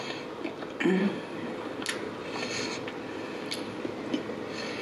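A person chewing a mouthful of onion beef close to the microphone, with wet mouth clicks and smacks and a louder short low mouth sound about a second in.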